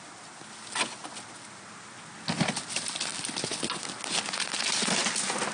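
Whippet's paws scrabbling and scuffling through dry straw and debris while hunting rats: a single knock about half a second in, then a burst of rapid scratching and rustling from just under two and a half seconds in that keeps on to the end.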